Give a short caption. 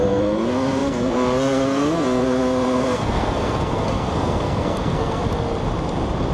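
Dirt bike engine revving hard under way, its pitch climbing and dropping back again and again as the rider works the throttle and gears, over a steady rush of wind and trail noise.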